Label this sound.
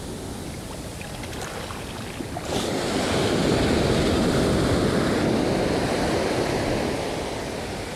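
surf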